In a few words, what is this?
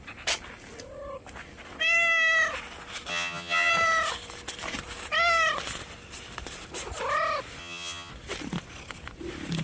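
cat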